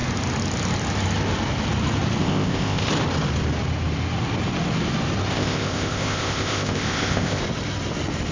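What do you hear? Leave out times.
Touring motorcycle engines running in a group ride, heard from the saddle of one of the bikes as a steady low drone.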